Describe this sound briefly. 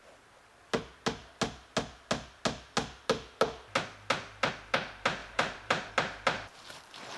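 Hammer nailing bitumen roll roofing down onto a wooden roof edge board.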